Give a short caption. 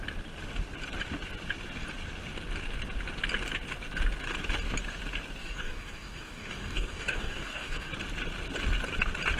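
ATV engine running as the quad rides a rough, rocky forest trail, with frequent irregular knocks and bumps from the terrain.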